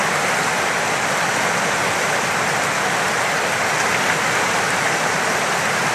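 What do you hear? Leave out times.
River water rushing steadily over rapids, an even, continuous wash of flowing water.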